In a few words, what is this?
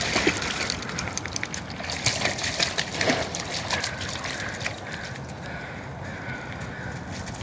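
dog splashing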